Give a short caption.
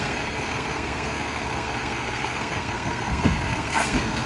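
Mack LEU garbage truck with a Labrie Helping Hand side-loader body running, its engine and hydraulics giving a steady whine.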